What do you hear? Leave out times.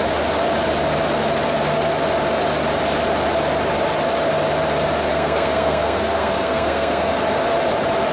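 Heavy rain pouring down steadily, over a low humming rumble from a departing Indian Railways passenger train as its coaches roll away.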